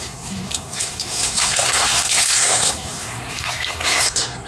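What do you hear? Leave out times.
Hands splashing and swishing in shallow water, scooping and rinsing.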